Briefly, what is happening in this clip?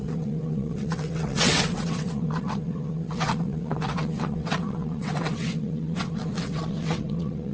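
Hands working over a resin-coated canvas.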